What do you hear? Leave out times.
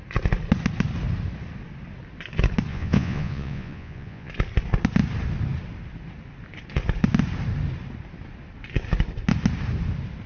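Aerial fireworks shells bursting one after another, with deep booms and crackling.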